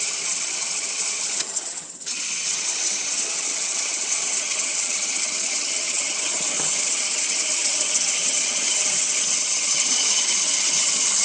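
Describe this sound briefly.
Water sprayed from a garden hose nozzle onto a gas grill and wet concrete.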